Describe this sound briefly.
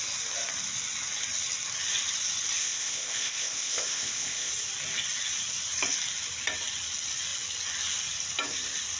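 Chicken pieces and green pepper sizzling in hot oil in a flat pan, a steady frying hiss, while a metal slotted spoon stirs them, scraping and clicking against the pan now and then.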